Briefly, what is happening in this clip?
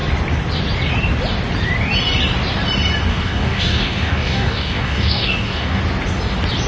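Steady rushing hiss of a small forest stream with birds calling and chirping over it in short repeated phrases, some rising and some falling in pitch.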